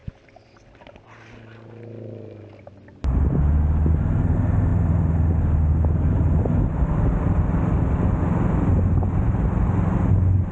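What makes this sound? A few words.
motorcycle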